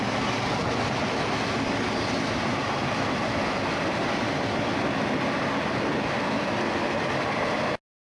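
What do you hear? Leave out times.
Double-stack container train's cars rolling past.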